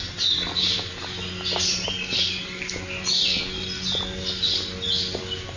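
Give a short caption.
Birds chirping and twittering without pause in quick, high overlapping phrases, over a faint low steady hum.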